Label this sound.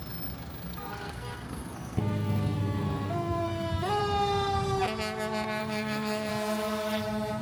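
siren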